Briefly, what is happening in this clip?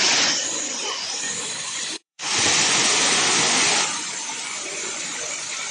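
Waterfall pouring onto rocks and into a pool, a steady loud rush and splash of falling water.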